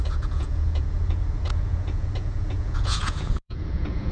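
Diesel truck engine idling, heard from inside the cab: a steady low rumble with light, irregular ticks. There is a short hiss about three seconds in, and the sound drops out for an instant just after it.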